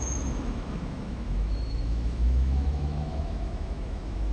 berlin wall of sound-bouche-harzerstr. ex-deathstrip. j.dickens 020909
Berlin, Germany